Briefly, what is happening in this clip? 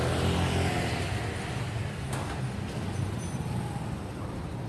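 Road traffic on the bridge overhead: a steady low rumble.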